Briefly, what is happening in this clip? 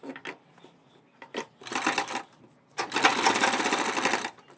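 Black domestic sewing machine stitching in several short runs, stopping and starting with brief pauses.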